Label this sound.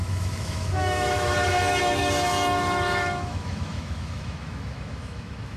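freight train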